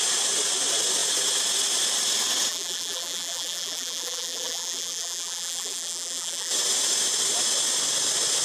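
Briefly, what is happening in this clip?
Forest insect chorus.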